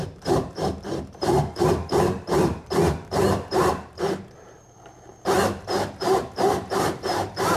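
Cordless drill slowly turning a spade bit into a polyethylene kayak hull to cut a pilot hole, the bit scraping the plastic in a rhythmic rasp about two and a half times a second. It stops briefly near the middle, then starts again.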